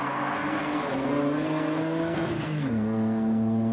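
BMW E30 325i rally car's straight-six engine at high revs under acceleration, its pitch climbing with a brief dip about a second in. Near three seconds in the note drops abruptly and then holds steady.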